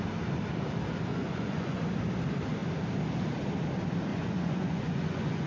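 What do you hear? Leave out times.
A Newag Gama 111Ed electric locomotive passes close by.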